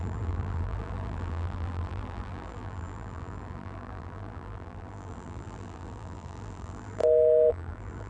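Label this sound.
mobile phone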